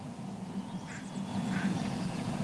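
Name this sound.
bird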